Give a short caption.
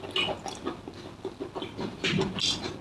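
Close-miked mouth sounds of a person chewing a mouthful of rice and stew.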